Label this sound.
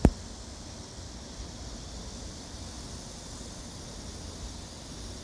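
insects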